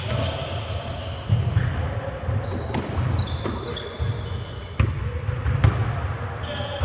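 Live basketball play on a hardwood gym floor: the ball thuds on the court several times at irregular intervals, and sneakers squeak in short high chirps as players cut and stop.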